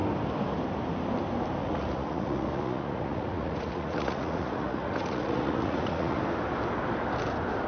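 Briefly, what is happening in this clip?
Steady street traffic and wind noise heard while riding along a city street.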